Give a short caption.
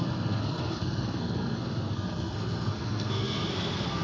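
Road traffic: a steady engine hum.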